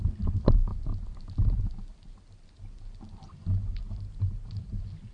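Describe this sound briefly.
Muffled knocks, clicks and low rumbles of a speargun and a speared fish being handled underwater, heard through a gun-mounted camera's waterproof housing.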